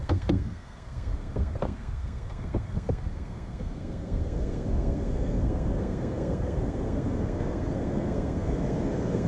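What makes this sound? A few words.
wind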